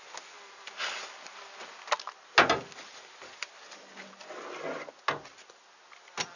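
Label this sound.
goat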